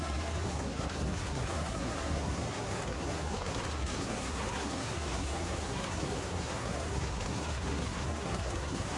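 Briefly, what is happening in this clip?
Steady wind rush buffeting the microphone of a sport motorcycle riding at highway speed: a dense rushing noise with a heavy low rumble and no clear engine note standing out above it.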